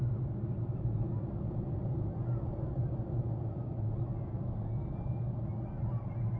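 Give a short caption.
Bald eagle calling.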